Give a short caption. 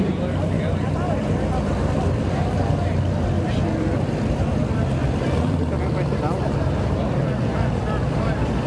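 Classic 1950s cars, Chevrolet Bel Airs among them, rolling past one after another at low speed.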